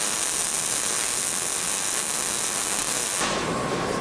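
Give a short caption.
MIG welding arc running steadily as a pass is laid in a horizontal V-groove joint in steel plate.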